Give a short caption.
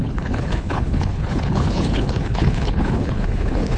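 Wind buffeting an action camera's microphone during a fast mountain-bike descent, mixed with the rumble and rattle of the bike over rough trail.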